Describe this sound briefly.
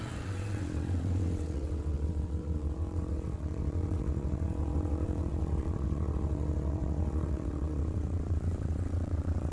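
ATV engine running steadily at a low throb while wading through deep water.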